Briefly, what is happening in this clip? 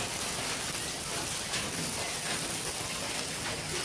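Hand-held sparklers fizzing and crackling steadily, with scattered faint pops.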